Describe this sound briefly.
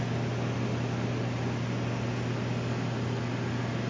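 Steady low hum and hiss of running reef-aquarium equipment.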